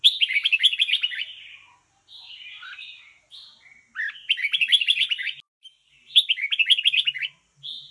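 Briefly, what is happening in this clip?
Red-whiskered bulbul singing.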